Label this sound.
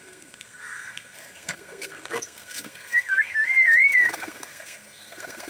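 whistle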